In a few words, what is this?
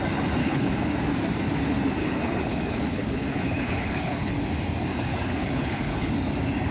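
freight train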